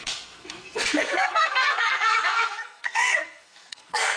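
People laughing: a quick run of high-pitched giggles, with a couple of sharp knocks at the start.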